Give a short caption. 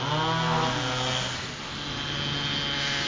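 Small 50 cc two-stroke scooter engine, fitted with a big-bore race kit and 19 mm racing carburettor, running at high revs as the bike passes.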